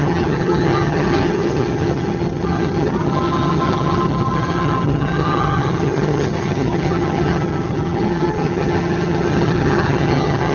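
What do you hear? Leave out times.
A catamaran under way, its engine running with a steady drone.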